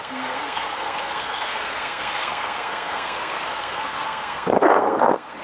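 Steady wind noise on the microphone, with a louder gust lasting about half a second near the end.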